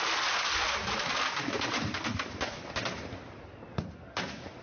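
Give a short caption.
Firecrackers packed inside a burning Ravan effigy going off.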